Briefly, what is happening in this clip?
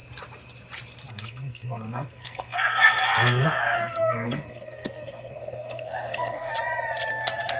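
A rooster crowing over the steady chirping of crickets.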